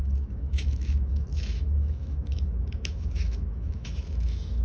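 Small scissors snipping a paper sticky note, cutting around a drawn frame in a series of short, irregular crisp snips over a steady low hum.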